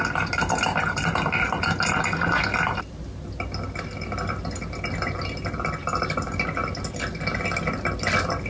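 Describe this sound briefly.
Hot water poured in a thin stream from a gooseneck kettle onto coffee grounds in a ceramic pour-over dripper, with the brew trickling into a glass server below.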